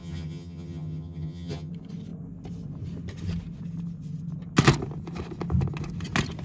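Plastic casing of a smoke alarm being handled: scattered scrapes and clicks, with louder clatters a little past halfway and again near the end, over a faint steady low hum.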